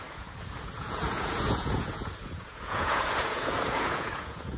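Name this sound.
skiing on snow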